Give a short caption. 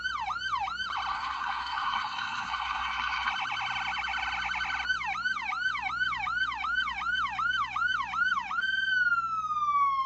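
Emergency siren of a brush fire truck.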